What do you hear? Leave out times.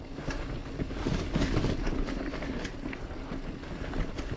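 Mountain bike ridden over a rough, leaf-covered technical trail: the tyres run over roots, rocks and dry leaves, and the bike rattles and clatters with many irregular knocks over the bumps.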